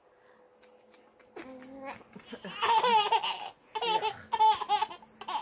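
Baby laughing in a string of bursts, starting about one and a half seconds in after a quiet opening.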